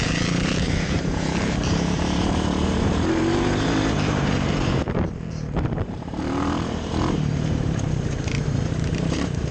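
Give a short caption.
Dirt bike engine running at slow trail pace, heard close up from on the bike, its pitch rising and falling as the throttle is opened and closed.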